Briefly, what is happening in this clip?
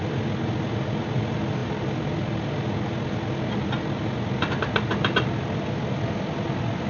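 A steady mechanical hum, like a running motor.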